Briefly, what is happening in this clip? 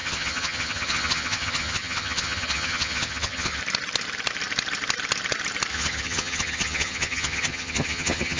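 Small home-built inline-twin four-stroke model engine, its valves mounted below the cylinders, running with a fast, even beat.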